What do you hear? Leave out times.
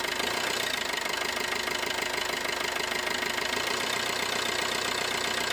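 Toy remote-control car running.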